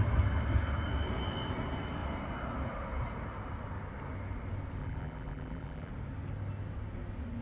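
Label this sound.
tram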